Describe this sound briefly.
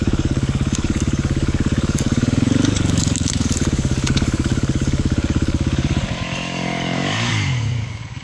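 Enduro dirt bike engine running hard off-road, the revs rising and falling as the rider works the throttle, with a few sharp knocks from the terrain.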